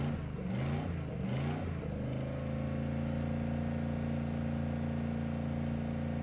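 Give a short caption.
Freshly overhauled 454 (7.4L) big-block V8 marine engine running on a test stand. It idles steadily and is blipped at the throttle several times.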